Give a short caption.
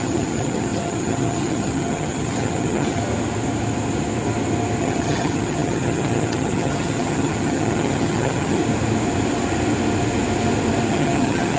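Two WAG-9 electric locomotives hauling a freight train, approaching and growing steadily louder as they near: a rumble with a steady whine running through it.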